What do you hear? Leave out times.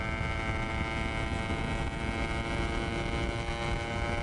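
Yamaha RX-King's single-cylinder two-stroke engine pulling at road speed, its exhaust note rising slowly and steadily.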